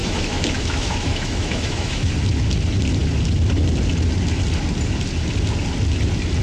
Soundscapes > Nature
Experimental Thunderstorm Recording
Ambience, Ambient, Atmosphere, City, Experimental, Field, Field-recording, Geophone, Outside, Rain, Recording, Soundscape, Storm, Thunder, urban-weather, Weather